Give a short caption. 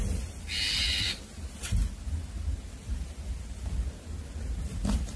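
A sharp knock.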